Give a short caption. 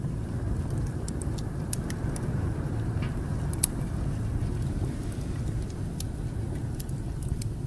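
Wood fire burning in an open fireplace: a steady low rush of flames with scattered sharp crackles and pops from the burning logs.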